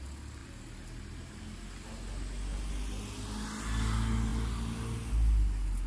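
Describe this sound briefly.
A small hatchback car driving past close by.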